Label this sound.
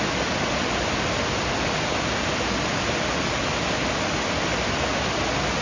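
creek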